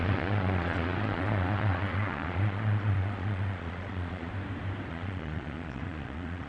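Dash 8 turboprop at takeoff power on its takeoff roll: a steady low propeller drone over the rush of the engines, fading as the aircraft speeds away down the runway.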